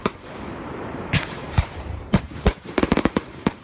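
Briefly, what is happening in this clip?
Aerial fireworks display: a rapid, irregular series of sharp bangs as shells and comets burst.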